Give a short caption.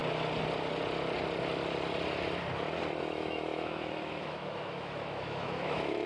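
Motorcycle engine running under way, heard from the rider's seat over a steady rush of wind.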